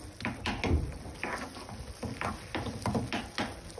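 Wooden spoon stirring thick, stringy melted-cheese mıhlama in a nonstick pan, with irregular sharp clicks and knocks as the spoon strikes the pan.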